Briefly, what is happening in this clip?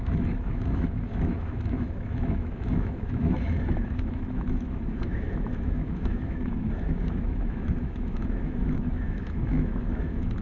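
Road bike rolling over a rough, chip-surfaced road: steady tyre rumble and a dense rattle of the frame and camera mount, with wind on the microphone.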